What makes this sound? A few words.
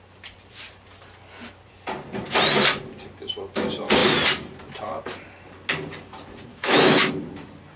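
cordless drill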